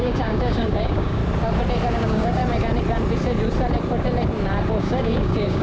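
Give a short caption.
A voice, wavering in pitch like singing, runs throughout over a steady rush of wind and motorcycle riding noise.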